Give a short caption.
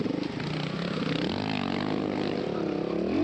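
Trials motorcycle engine blipped and revved again and again.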